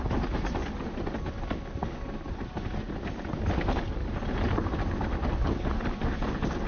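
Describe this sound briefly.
Enduro mountain bike rattling and clattering over rough trail on a fast descent, with tyres rumbling over the ground and frequent sharp knocks from the bike.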